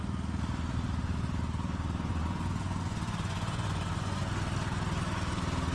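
A small engine running steadily at an even, unchanging speed.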